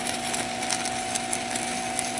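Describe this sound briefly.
Stick-welding arc crackling steadily as a 7018 electrode burns along a pipe joint.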